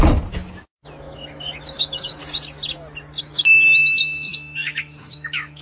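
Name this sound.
bird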